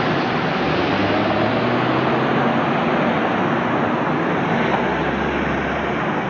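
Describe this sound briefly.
A SEPTA transit bus running and pulling past close by, over steady street traffic noise.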